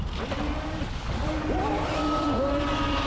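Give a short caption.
Electric motors of radio-controlled speedboats whining as they run across the water, the pitch rising and falling as the throttle changes, over heavy wind noise on the microphone.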